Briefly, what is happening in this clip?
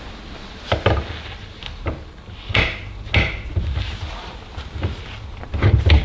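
Knocks and clicks of metal parts being fitted by hand onto the housing of an antique Metabo hand-cranked grinder, over light rubbing.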